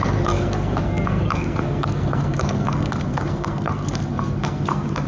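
A pony's hooves clip-clopping on a concrete yard at a walk, a steady rhythm of about three to four strikes a second, over a low steady hum.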